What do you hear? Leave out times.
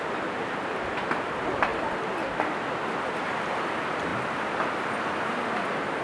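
Footsteps on the steel-grating deck of a suspension footbridge: a few sharp, separate clacks over a steady hiss.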